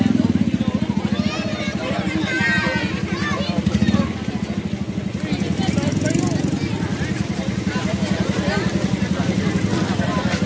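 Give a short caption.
A motorcycle engine running steadily close by, its fast even pulsing throughout, with people's voices calling and chattering over it.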